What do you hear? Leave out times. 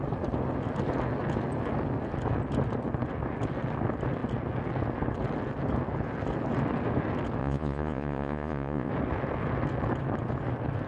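Mountain bike riding over a dirt trail: a continuous rumble and rattle of tyres and frame over the rough ground, with wind buffeting the microphone.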